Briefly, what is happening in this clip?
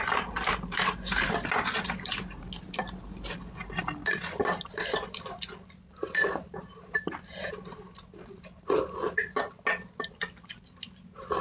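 Metal spoons clinking and scraping against glass bowls in quick, irregular taps, with chewing in between, as two people eat idli with sambar and chutney.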